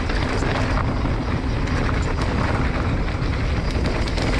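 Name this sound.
bike riding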